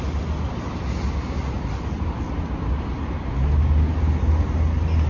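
Motor vehicle engine running close by: a steady low rumble that swells into a louder low hum a little past halfway through.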